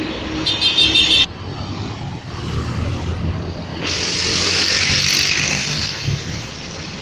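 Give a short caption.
City buses and street traffic driving by.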